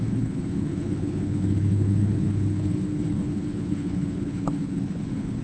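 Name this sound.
engine drone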